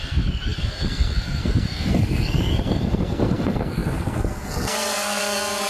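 Quadcopter lifting off from gravel: a rush of propeller wash with a whine from its motors that dips and then rises as it climbs. About four and a half seconds in, the sound switches abruptly to a steady hum of several held tones.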